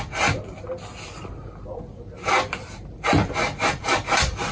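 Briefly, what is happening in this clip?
Hacksaw cutting a mitre in a white skirting board held in a wooden mitre box, with rasping back-and-forth strokes.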